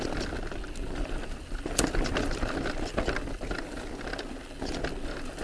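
Electric mountain bike with a Bafang M510 mid-drive motor descending a rough dirt trail: a steady rolling rattle of tyres, chain and frame, with many scattered sharp clicks and knocks as it goes over stones.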